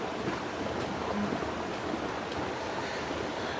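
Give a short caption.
Shallow creek running over rocks.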